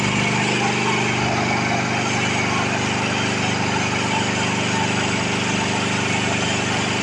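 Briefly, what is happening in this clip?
J. P. Sauer WP151L ship's air compressor running steadily, loud and even, with a steady low hum underneath.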